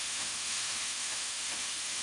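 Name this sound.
frying food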